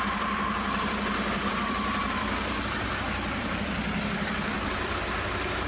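Truck engine idling sound, a steady hum over an even, quick low throb.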